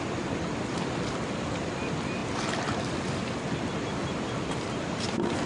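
Steady rush of a flowing river, with one sharp knock near the end.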